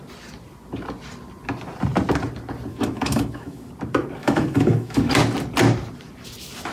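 Plastic floor mats sliding into and out of a plastic brooder's compartments: scattered light clicks and knocks of plastic on plastic, loudest about four and a half to five and a half seconds in.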